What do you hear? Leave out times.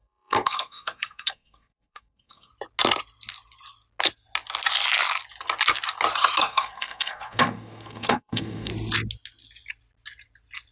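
Hands squeezing and stretching slime.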